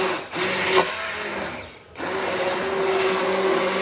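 Hand blender motor running steadily while puréeing vegetable and lentil soup in a stainless steel pot. It drops out briefly about half a second in and again about two seconds in, then runs on.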